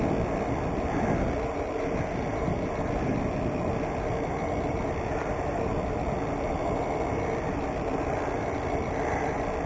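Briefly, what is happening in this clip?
Steady wind rush and tyre rumble from a BMX bike rolling along a paved street, picked up by a handlebar-mounted camera.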